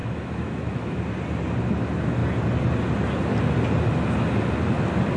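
Steady low rumble of the bulk freighter Lee A. Tregurtha's engines as it passes, growing gradually louder.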